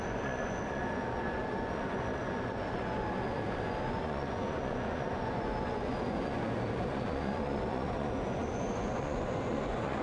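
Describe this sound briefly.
Steady in-cockpit noise of a KAI T-50 jet trainer in flight: its single F404 turbofan and the rush of air over the canopy, with faint whines that waver slightly in pitch.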